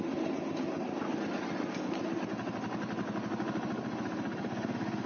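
Royal Enfield Thunderbird 350X's single-cylinder engine running under way, heard from the saddle as a steady, even beat.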